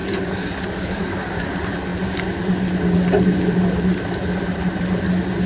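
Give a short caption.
Steady cabin noise inside a KTX high-speed train running into a station: an even rumble carrying a constant low hum, with a few faint ticks.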